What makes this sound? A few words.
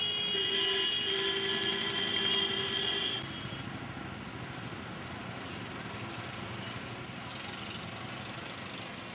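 vehicle horn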